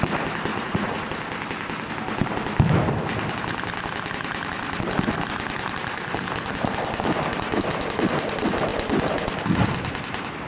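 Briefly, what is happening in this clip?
Blank-firing rifles and machine guns in a sustained exchange: a dense, continuous crackle of overlapping shots and bursts.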